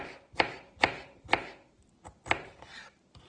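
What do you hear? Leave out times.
Kitchen knife slicing pickled cucumbers on a cutting board.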